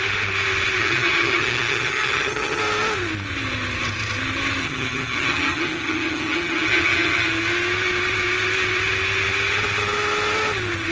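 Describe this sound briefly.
Lightning Sprint race car's engine heard on board at speed on a dirt oval.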